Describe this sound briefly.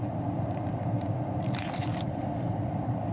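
Foil-backed Hardcast duct tape crinkling and crackling in scattered bursts as it is handled, peeled and pressed onto the furnace's sheet-metal cabinet, over a steady hum.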